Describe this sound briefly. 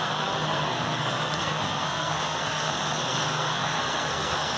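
HO scale model freight train running along the track: a steady rolling noise from the wheels and locomotive motor.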